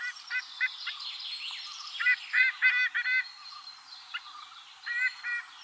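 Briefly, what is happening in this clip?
Sea eagle calling.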